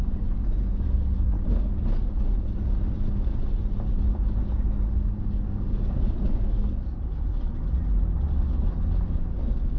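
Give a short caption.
Car driving, heard from inside the cabin: a loud, steady low rumble of engine and tyres on the road.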